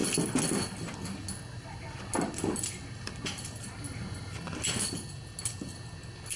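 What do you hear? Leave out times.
A Great Dane moving about in quick dashes.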